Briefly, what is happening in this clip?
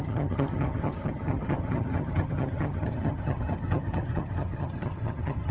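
Electric meat grinder running under load as it grinds ice cream through its auger and cutting plate. The motor makes a steady hum that pulses evenly.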